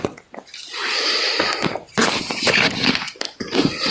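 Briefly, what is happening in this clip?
Handling noise from a handheld phone camera being swung around: scattered clicks and taps.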